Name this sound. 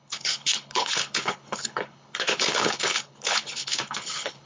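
plastic wrapper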